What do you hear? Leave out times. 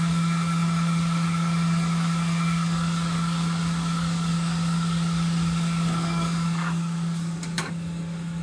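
K40 CO2 laser engraver running a job.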